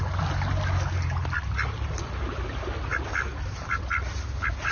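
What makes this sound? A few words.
duck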